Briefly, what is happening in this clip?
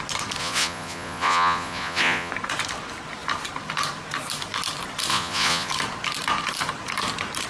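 Small screwdriver turning out screws from a plastic toy car's base.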